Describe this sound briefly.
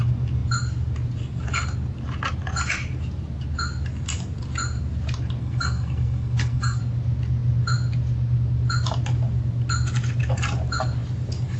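Irregular light clicks and taps of small plastic wire connectors and cables being handled and unplugged inside a syringe pump's open plastic housing, over a steady low hum.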